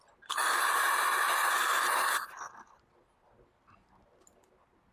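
Handheld hairdryer blowing in one burst of about two seconds, then switched off, heating a 3D-printed plastic railing to soften it for bending.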